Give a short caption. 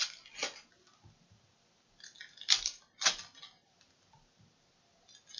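Trading cards being handled and tapped down onto a stack on a table.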